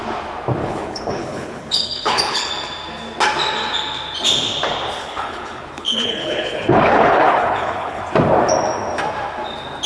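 A real tennis rally: irregular hard knocks of the solid ball off rackets, walls and the floor, echoing around the enclosed court, with short high squeaks between the hits. The loudest knock comes a little past halfway.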